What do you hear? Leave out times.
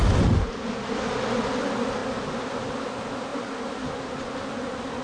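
Steady hum of a mass of honeybees buzzing around an opened hive and a frame crowded with bees.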